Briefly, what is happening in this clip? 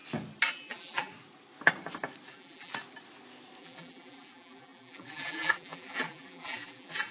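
Toasted sandwiches handled on a ceramic plate.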